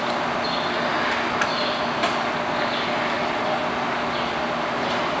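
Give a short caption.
Steady, quiet background noise with a faint hum, and a scattering of faint, short high chirps from barn swallows at the nest.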